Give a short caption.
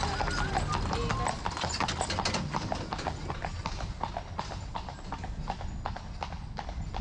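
Horse hooves clip-clopping on a hard surface, many quick irregular knocks, over a low rumble with faint voices.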